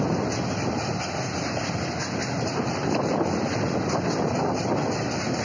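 Freight train's flat wagons rolling past close by: a loud, steady rumble and rattle of steel wheels on the rails.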